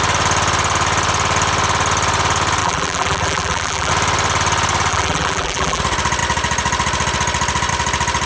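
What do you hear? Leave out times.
Troy-Bilt riding mower's small engine running steadily, its speed shifting a few times as the throttle is worked.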